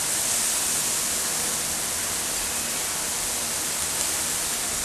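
Chicken pieces sizzling on a very hot grill grate: a steady hiss, with a faint click about four seconds in.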